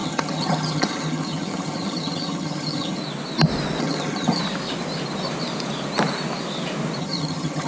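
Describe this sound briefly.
Outdoor ambience of many short bird calls and chirps.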